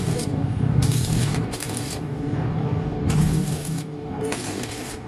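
Stick (arc) welding on a steel square-tube frame: the arc crackles and sizzles in spells of about half a second, starting and stopping about five times, over a steady hum.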